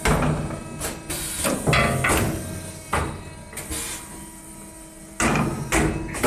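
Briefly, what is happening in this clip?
MC2036B automatic wood lathe running with a steady hum while its form tools turn a wooden bat or handle blank.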